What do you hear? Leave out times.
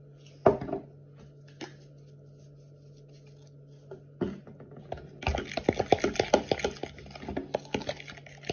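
Fork beating batter in a plastic tub.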